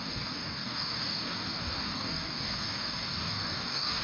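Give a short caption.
Airbus H135 air-rescue helicopter starting up on the ground, its turbine engines running and main rotor turning, a steady mechanical rush of sound.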